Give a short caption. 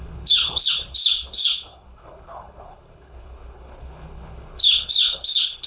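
Newly hatched chicken chick peeping.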